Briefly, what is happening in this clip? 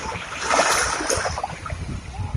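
Small waves breaking on a beach, each washing in and drawing back as a rising and fading hiss.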